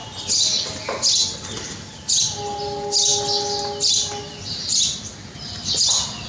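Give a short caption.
A flock of feral pigeons feeding on the ground, with wings fluttering and birds chirping in quick, irregular bursts.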